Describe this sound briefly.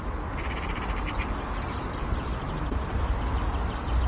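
Wind rumbling on the microphone, with birds calling.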